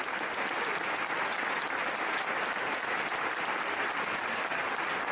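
A large crowd applauding with steady, dense clapping.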